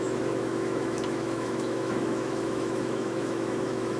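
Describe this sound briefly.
A steady hum with several fixed pitches, from a running small motor or appliance, broken only by a few faint clicks.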